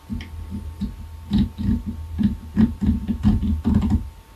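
Grimy old metal gears of a Dazey Sharpit hand-crank knife sharpener ticking and clicking as the crank is turned slowly by hand with the gear housing open. The clicks are irregular, come thicker and louder from about one and a half seconds in, and stop near the end.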